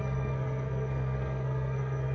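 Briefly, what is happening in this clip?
Tractor engine running steadily under load while pulling a soil-working implement, one even pitch with no breaks.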